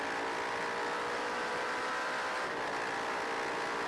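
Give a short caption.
A Matchless G50's single-cylinder four-stroke racing engine running hard at race speed. Its note climbs steadily as it pulls through the gears.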